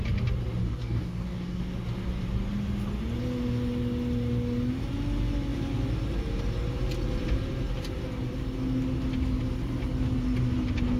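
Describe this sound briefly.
Telehandler's diesel engine running, heard from inside the cab, its revs rising and falling several times as the machine moves.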